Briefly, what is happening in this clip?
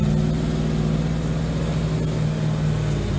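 Twin V8 petrol engines of a ZIL-135 eight-wheeled truck running under load as it crosses rough ground and climbs a slope, the engine note stepping up and down as the revs change.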